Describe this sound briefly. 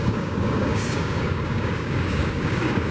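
Doublestack intermodal freight train of container well cars rolling past close by, a steady loud rumble of wheels on the rails.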